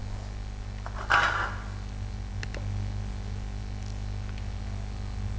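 Steady low hum and room noise of the recording. A brief soft noise comes about one and a half seconds in, and a faint click about a second later.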